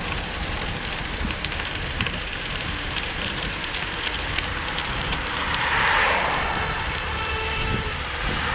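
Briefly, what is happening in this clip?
Wind rushing over a bike-mounted action camera's microphone while riding.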